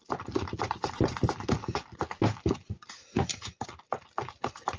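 Mashed potatoes being beaten by hand in a pot: a fast, rhythmic knocking of the utensil against the pot, about five strokes a second, cutting off suddenly at the end.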